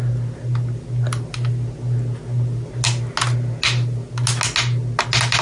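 Plastic front-panel buttons of an Etón Zoneguard weather alert radio clicking as they are pressed: a few single clicks, then a quick run of presses near the end. Under them runs a low hum that swells and fades about twice a second.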